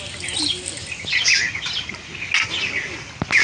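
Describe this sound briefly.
Birds chirping again and again in the background.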